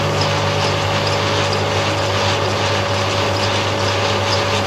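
Neckermann exclusiv 2000 Ton Super 8 sound projector running: a steady motor hum under an even mechanical hiss, with light irregular ticks.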